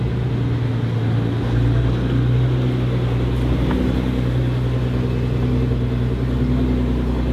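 Nissan GT-R R35's twin-turbo 3.8-litre V6 idling steadily, with a shift in tone about one and a half seconds in.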